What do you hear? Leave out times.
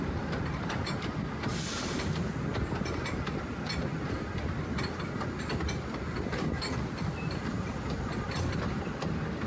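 Taipingshan forest railway's small tourist train (bong-bong car) running along its track.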